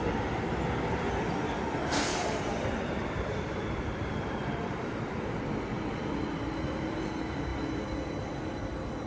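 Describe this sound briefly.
Light-rail train pulling into a station and slowing to a stop.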